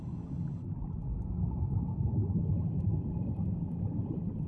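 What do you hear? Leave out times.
Scuba regulator breathing heard underwater: a steady low bubbling rumble of exhaled bubbles.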